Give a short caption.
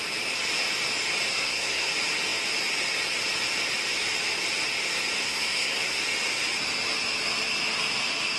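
Countertop blender switched on and running steadily at high speed, blending fruit, yogurt and ice into a smoothie.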